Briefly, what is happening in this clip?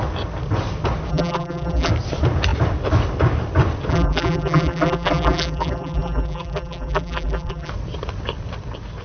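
Close-miked chewing and biting of rice and fried fish, with many sharp wet mouth clicks.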